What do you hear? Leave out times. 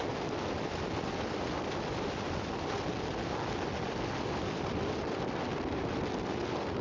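Strong storm wind buffeting the microphone in a loud, steady rush, over the running noise of a moving vehicle.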